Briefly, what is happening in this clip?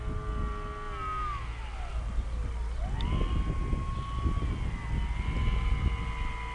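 Electric brushless motor and propeller of a small depron delta-wing RC plane in flight: a whine of several stacked tones that glides down and up in pitch as the plane manoeuvres and passes. A low rumble of wind buffets the microphone underneath.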